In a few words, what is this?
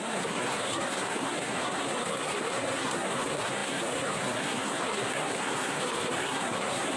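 river rapids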